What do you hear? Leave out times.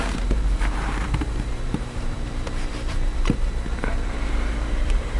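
Snow crunching and a few light knocks as a small glass jar with a metal screw lid is pressed down into snow, over a steady low rumble.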